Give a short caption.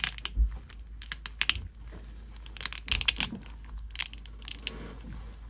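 Thin resin 3D-print support struts snapping and crackling as they are broken off by hand from a small printed model car body, in irregular flurries of sharp little cracks and clicks.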